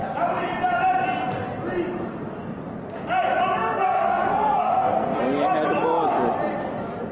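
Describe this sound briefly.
Basketball game in a gymnasium: indistinct voices of players and spectators calling out, with a basketball bouncing on the hardwood floor, echoing in the hall.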